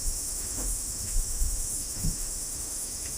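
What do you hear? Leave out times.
Steady high-pitched hiss with a few faint soft knocks.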